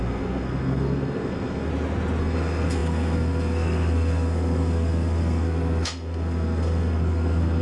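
Interior of a Class 175 Coradia diesel multiple unit, with its underfloor Cummins diesel engine running as a steady low drone under a faint hum. A sharp click sounds about five and a half seconds in.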